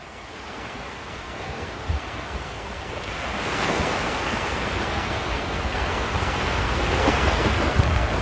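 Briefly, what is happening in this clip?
Ocean waves washing in, fading up from silence and growing steadily louder.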